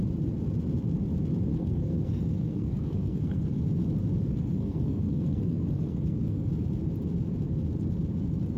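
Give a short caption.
Cabin noise of a Southwest Airlines Boeing 737 taking off and climbing: a steady, loud, low roar of the jet engines at climb power and the rushing air, heard inside the cabin by the wing.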